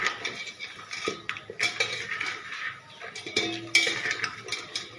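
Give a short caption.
A wire spider skimmer scraping and clinking against a stainless steel bowl as it stirs vegetables in liquid nitrogen.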